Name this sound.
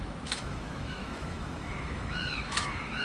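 crow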